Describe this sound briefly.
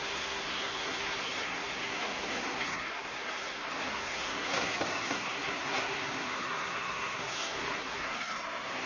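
Iveco Acco side-loader garbage truck running at the kerb while its hydraulic arm lifts and tips recycling bins, with a steady whine from the hydraulics. Several sharp knocks and clatters from the bins and the load come through.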